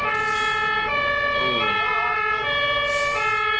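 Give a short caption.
German ambulance two-tone siren (Martinshorn) sounding continuously, switching evenly back and forth between a high and a low pitch, with low road rumble beneath.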